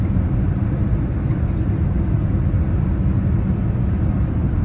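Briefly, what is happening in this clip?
Steady cabin noise of a Boeing 787-9 in flight, heard from a seat inside the cabin: an even low rumble of airflow and engines with no change in pitch or level.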